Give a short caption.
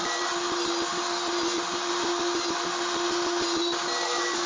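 AMB router spindle of a CNC machine running steadily at speed, a constant pitched hum over a rushing noise, while the machine drills the jig's mounting holes in MDF.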